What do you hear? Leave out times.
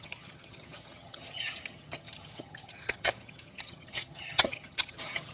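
Close-up eating sounds: a man chewing roasted chicken with his mouth open, giving an irregular stream of wet smacking clicks.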